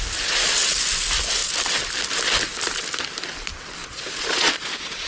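Crinkling and rustling of a bag of stone being handled, with rustling steps in dry pine needles. There are a few sharp crackles, the loudest about four seconds in.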